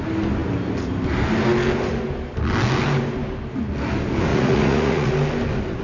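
Monster truck's supercharged V8 revving up and down as the truck drives, its pitch rising and falling several times, with two short surges of hiss about one and a half and two and a half seconds in.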